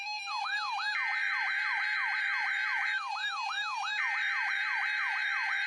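Midland NOAA weather alert radio sounding its alarm for a Required Weekly Test: a rapid, repeating rising siren sweep about three times a second. Over it a steady high tone sounds, drops out briefly after about three seconds, then comes back.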